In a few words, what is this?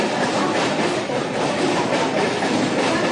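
train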